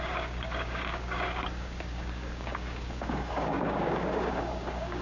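Ice clinking and rattling as a piece is picked out by hand, a quick run of small sharp clicks, followed about three seconds in by a brief rustling noise, over a steady low hum.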